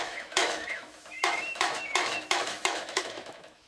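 Claw hammer repeatedly bashing a sheet-metal panel, two to three blows a second, each blow clanging with a short metallic ring.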